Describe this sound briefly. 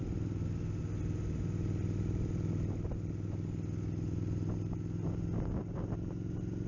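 Motorcycle engine running at a steady cruise, heard from on board, with a few short gusts of wind noise on the microphone.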